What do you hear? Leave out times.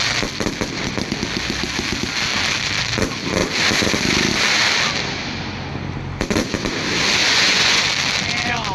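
Consumer fireworks going off: rapid bangs and crackling, broken by stretches of rushing hiss.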